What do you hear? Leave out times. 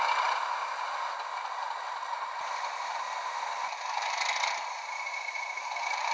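Bachmann OO gauge Class 37 model locomotive's DCC sound decoder playing a diesel engine running, heard through the model's tiny speaker: thin, with no deep bass.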